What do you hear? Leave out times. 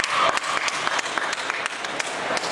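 Badminton doubles rally on a wooden court: rackets striking the shuttlecock and shoes squeaking on the floor, over voices in the background.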